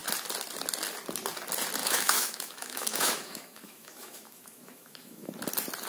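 Clear plastic polybag crinkling as hands handle and turn it, in irregular bursts that die down for a couple of seconds just past the middle and start again near the end.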